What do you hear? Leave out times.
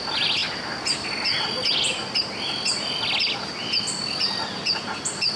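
Birds chirping and calling over a steady high insect drone.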